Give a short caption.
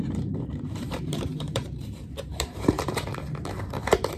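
A small cardboard perfume sample box being handled and opened by hand: scattered clicks, taps and paper rustling and tearing as the flap is worked open.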